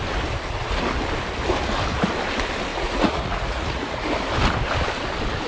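Wind rumbling on the microphone over lake water lapping at a sandy shore, with short irregular splashes.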